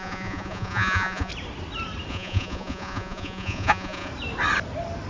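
Crow cawing a few times: short harsh calls about half a second in and twice near the end.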